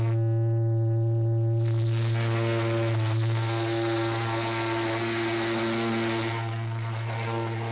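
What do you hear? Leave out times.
Portable pulse-jet thermal fogging machine running while it blows insecticide fog, with a loud, steady buzzing drone.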